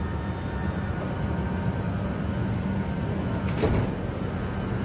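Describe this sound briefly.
Steady hum of an electric passenger train standing at the platform.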